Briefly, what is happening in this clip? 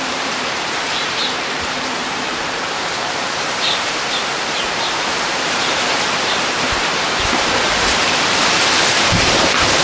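Wind blowing through native bush foliage, palm fronds, tree ferns and bamboo.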